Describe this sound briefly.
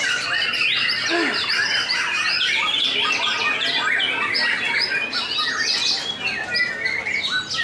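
A white-rumped shama (murai batu) singing without a break: a dense, varied stream of rapid chirps, trills, whistles and squawks.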